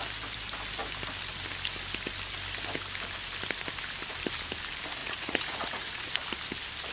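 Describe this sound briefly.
Steady rain falling on fallen leaves and a wet road.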